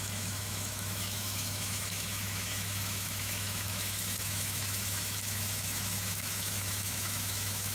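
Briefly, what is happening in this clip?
Sliced meat frying in hot oil in a nonstick pot: a steady sizzle.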